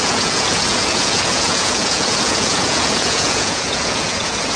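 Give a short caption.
Heavy monsoon rain falling steadily, an even, unbroken hiss of water.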